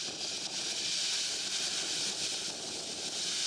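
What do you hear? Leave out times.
Boeing 747-400F freighter's four jet engines on a landing pass.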